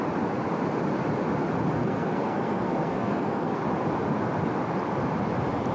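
Steady, even rushing noise of wind and surf, with no distinct events.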